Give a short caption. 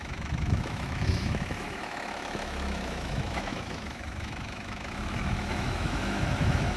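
Mitsubishi Shogun's engine running at low revs as the 4x4 crawls through deep snow.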